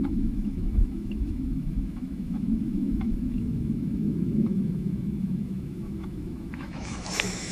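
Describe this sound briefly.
Low, fluctuating rumble of wind buffeting the microphone.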